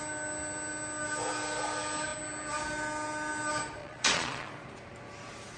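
CNC press brake running with a steady pitched whine for about four seconds, then a sudden loud noise that dies away quickly.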